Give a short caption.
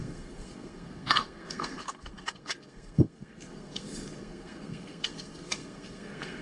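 Scattered light clicks and taps of small metal parts as a Coast Reels fishing reel is taken apart: the lock washer and spacers on the spool spindle worked loose by hand and with a screwdriver.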